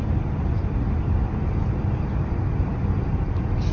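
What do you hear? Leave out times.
X-Acto knife blade scratching along a steel ruler, scoring cardboard without cutting through.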